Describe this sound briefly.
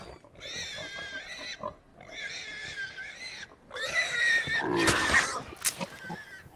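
Mortally wounded horses crying in distress.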